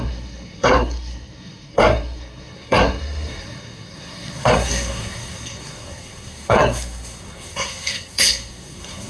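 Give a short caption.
Heavy meat cleaver chopping chicken on a wooden stump chopping block.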